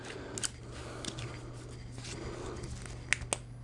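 Small LED flashlight being handled: faint rustling and light clicks as the battery goes in and the body is closed, then two sharp clicks close together near the end from its rear switch as the light is switched on.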